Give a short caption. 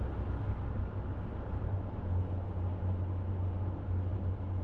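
Steady road and tyre noise with a low engine drone, heard from inside a car driving at highway speed.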